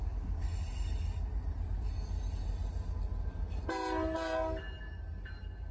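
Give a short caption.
BNSF EMD GP39-series diesel locomotives passing, their engines rumbling steadily.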